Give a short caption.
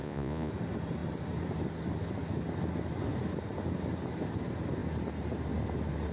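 Vehicle engine and tyre noise heard from inside the cabin while driving over a snow-covered road.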